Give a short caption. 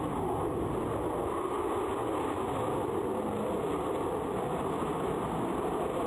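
Loud, steady jet noise from Avro Vulcan XH558's four Rolls-Royce Olympus turbojets as the delta-wing bomber climbs and banks overhead.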